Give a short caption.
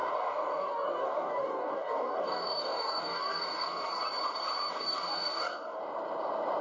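Factory-fitted DCC sound of an O gauge DB V100 model diesel locomotive: a steady diesel engine running sound from the loco's onboard speaker as it travels along the track.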